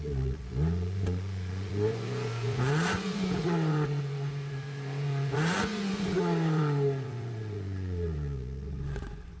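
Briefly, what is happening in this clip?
Nissan Note Nismo S's 1.6-litre four-cylinder engine heard at the tailpipe of its Nismo titanium muffler, idling and revved in a series of quick throttle blips.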